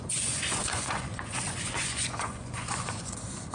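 Paper instruction sheet being flipped and unfolded, rustling and crinkling, with a couple of sharp crackles about half a second in before it settles flat.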